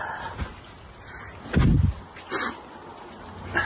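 A dog giving a few short barks, the loudest about two seconds in.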